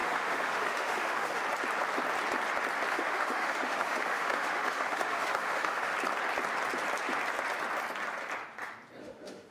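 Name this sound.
applause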